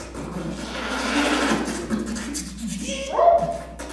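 Experimental noise and musique concrète collage: murky, irregular processed sounds with voice-like fragments and a hissy swell in the middle, then a short rising pitched cry near the end, the loudest moment.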